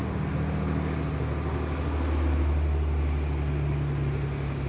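A passenger car's engine running as the sedan drives slowly past close by: a low, steady hum that is loudest about halfway through and fades just after.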